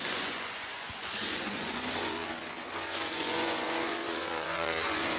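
A power tool runs while a floor is broken up, with dense grinding and rattling noise throughout. A steady hum comes in about one and a half seconds in.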